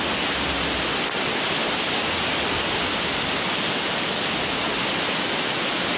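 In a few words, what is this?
wind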